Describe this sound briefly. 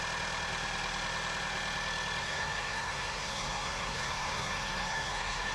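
1999 Toyota Camry's 2.2-litre four-cylinder engine idling steadily just after start-up, its new timing belt running in with the timing covers off and no alternator belt fitted.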